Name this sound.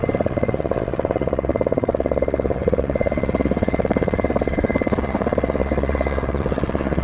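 helicopter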